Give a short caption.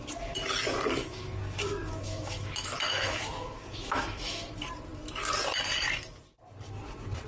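A metal fork scraping and clinking against a ceramic bowl in irregular strokes as mashed potatoes are mixed.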